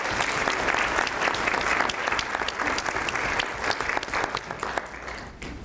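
Audience applause, many hands clapping together, dying away about four and a half seconds in.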